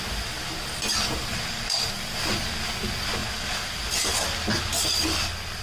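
A perforated steel ladle stirring crumbled blood fry in an iron kadai, scraping and knocking against the pan over a light steady sizzle. The loudest knock comes about two seconds in, and a quick run of scrapes follows a couple of seconds later.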